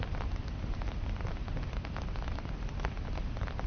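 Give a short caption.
Light rain pattering in small irregular drops, over a low steady rumble.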